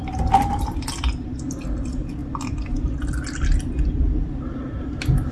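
Coconut water poured from a carton into a tall glass, a faint trickle and drip of liquid filling the glass. The pour stops near the end.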